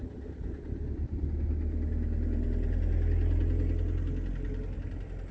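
A motor vehicle driving past, its engine rumble swelling to a peak about three seconds in and then fading away.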